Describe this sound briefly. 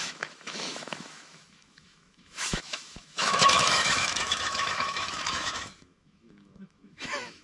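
Irregular crunching and scraping of boots on snow-dusted ice.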